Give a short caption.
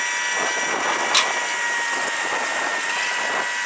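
Steady whirring machinery noise from the crane-lift work site.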